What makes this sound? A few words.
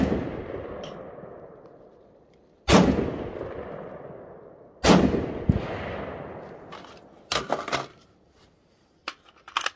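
rifle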